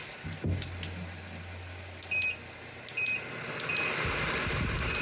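WEN 3-speed air filtration unit's control panel beeping four times, short high beeps about a second apart, as it answers button presses on its remote control. A knock sounds near the start, and a low hum runs under the first few seconds.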